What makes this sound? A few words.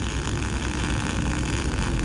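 welding arc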